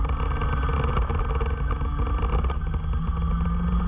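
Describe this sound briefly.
Racing kart engine heard onboard, its pitch climbing and falling as it speeds up and slows.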